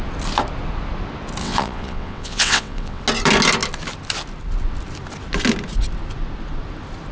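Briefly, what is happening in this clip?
Cooking gear being handled.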